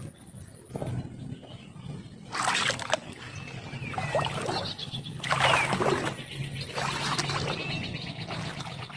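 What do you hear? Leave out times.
Water splashing and trickling.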